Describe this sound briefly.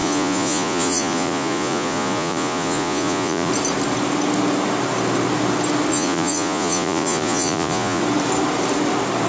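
Vegetables being sliced and peeled on an upright floor-mounted cutting blade (bonti), with clusters of crisp clicks as the blade cuts and glass bangles knock together, over a faint steady hum.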